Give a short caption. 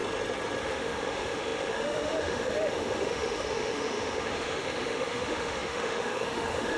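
Small electric wheat cleaning machine running steadily: motor hum and whir with grain rushing through the sieve and pouring out of the chute.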